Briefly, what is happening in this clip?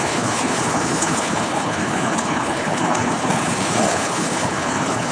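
Heavy machinery running steadily.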